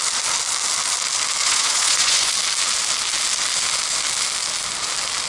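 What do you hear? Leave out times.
Bacon frying in a pan over a campfire.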